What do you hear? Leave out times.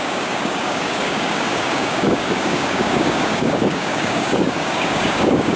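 Rough surf breaking in a continuous rush, with gusts of wind buffeting the microphone.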